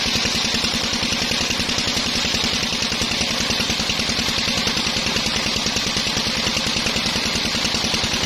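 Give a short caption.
Engine-driven homemade circular saw bench ripping a teak log lengthwise: the engine runs steadily under load with a fast even pulse.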